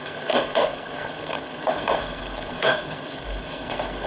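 Phillips screwdriver turning a large screw into a baby rocker's kickstand fitting: a handful of faint, sharp clicks at uneven intervals, the loudest about three seconds in.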